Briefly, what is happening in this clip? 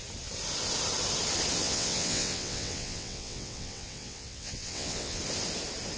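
Small sea waves breaking and washing up a pebble beach.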